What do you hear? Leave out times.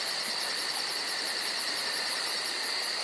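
Insects chirping in a steady high chorus.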